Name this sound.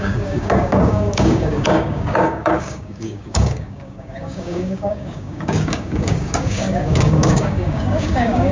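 fish scaler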